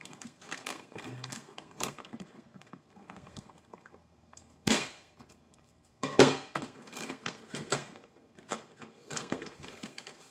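Plastic toy playset and its packaging handled by hand as the ties holding the bridge are worked free: irregular clicks and rattles of hard plastic, with two louder bursts of handling noise about four and a half and six and a half seconds in.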